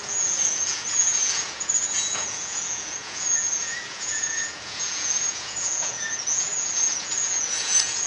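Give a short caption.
Herzog ballast hopper cars rolling past, their wheels squealing against the rails in a steady, high, wavering tone.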